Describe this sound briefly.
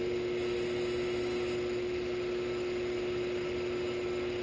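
Leeson 3/4 HP DC motor, belt-driving a Shopsmith 10ER headstock from a KBMD-240D speed controller, running in low range with a steady hum as the speed is turned up from about 550 to 950 RPM. It runs quiet and smooth.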